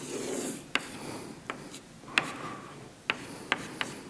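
Chalk on a blackboard, faint: soft scraping strokes as lines are drawn, with about six sharp taps of the chalk as tick marks are set down.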